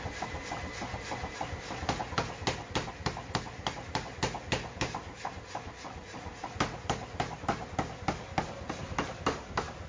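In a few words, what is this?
power hammer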